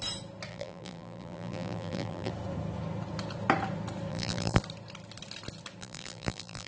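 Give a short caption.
Mustard seeds crackling and popping in hot oil in a small pan for a tadka.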